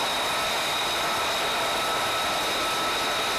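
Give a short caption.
Jet engine idling on the ground: a constant high-pitched turbine whine with several steady tones over a rushing hiss.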